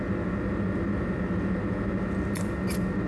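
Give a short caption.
Steady background hum, with a few light clicks of a spoon against a ceramic bowl as honey is added to a mustard dressing.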